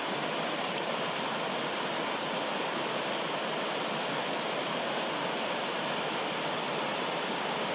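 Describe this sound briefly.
Rocky forest stream rushing over small cascades: a steady, even water noise with no separate splashes standing out.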